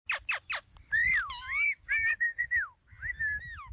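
Indian ringneck parakeet giving three quick sharp chirps, then a run of clear whistled calls that slide down and back up in pitch, with a few held level notes in between.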